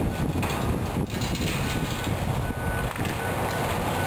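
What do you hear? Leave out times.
Heavy wind buffeting the microphone over a hydraulic excavator at work demolishing a building.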